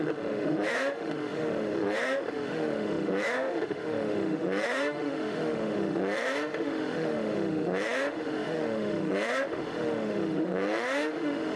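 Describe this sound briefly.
Alfa Romeo GTV 3.0 V6 engine free-revved through a one-off stainless steel exhaust with an exhaust control valve.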